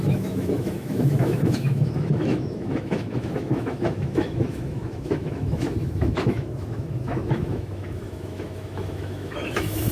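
Quarry Hunslet narrow-gauge steam locomotive running light at walking pace over jointed track: a low rumble with irregular clanks and clicks from the wheels and motion. A hiss of steam starts near the end as it draws close.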